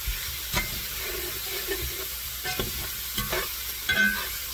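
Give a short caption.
Diced beef steak with peppers and onions sizzling in a pan as it is stirred, the utensil clacking irregularly against the pan.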